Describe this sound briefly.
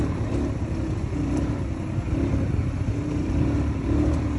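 An ATV engine running steadily under way.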